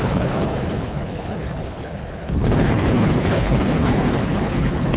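Erupting volcano with lava fountaining: a dense, low rumble that suddenly grows louder about two and a half seconds in.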